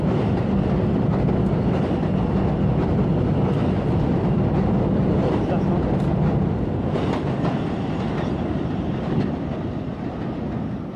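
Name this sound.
subway train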